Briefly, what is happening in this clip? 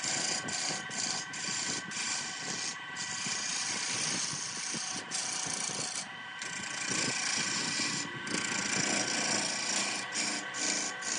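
Turning gouge cutting into a large wooden blank spinning on a wood lathe: a rough scraping cut over a steady whine, broken by many brief gaps where the tool eases off.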